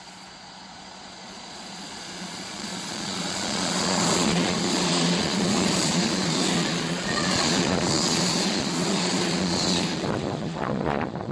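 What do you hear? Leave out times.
NS SGMM Sprinter electric multiple unit approaching and passing through the station at speed without stopping.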